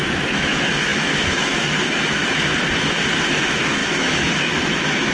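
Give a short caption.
Steady wind noise on the microphone: an even rushing hiss with an irregular low buffeting rumble and no distinct separate sounds.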